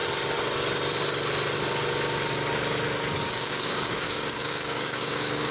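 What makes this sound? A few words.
bandsaw mill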